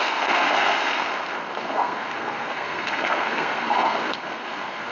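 Swimming-pool water splashing and churning just after a man's jump in, settling as he swims, with one sharp click about four seconds in.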